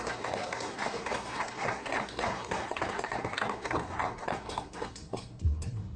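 Audience applause, dense clapping that thins out and dies away near the end.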